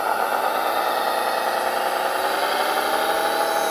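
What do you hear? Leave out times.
Remote-controlled ZW370 scale wheel loader running and working: its motor and hydraulics whine steadily, the pitch rising and falling as it drives and moves the bucket.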